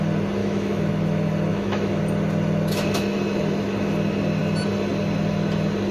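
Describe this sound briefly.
La Marzocco espresso machine's pump running as an espresso shot is pulled, a steady low hum throughout.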